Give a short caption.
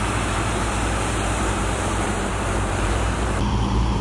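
Heavy diesel engines of a wheel loader and a loaded dump truck running hard, their pitch rising and falling as the loader tries to pull the truck out of soft sand.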